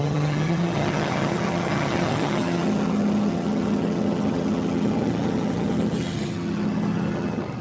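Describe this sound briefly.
GMC Syclone's turbocharged 4.3-litre V6 heard from inside the cab at racing pace. The engine note rises and falls through corners and gear changes, with a few brief hisses.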